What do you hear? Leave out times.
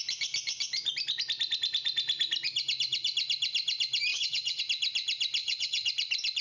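Lovebird singing a long unbroken ngekek: a rapid, shrill chattering trill that shifts up and down in pitch without a pause.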